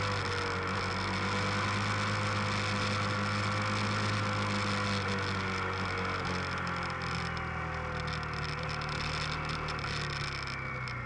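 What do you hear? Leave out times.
Motorcycle engine under way, recorded onboard over a steady rush of wind.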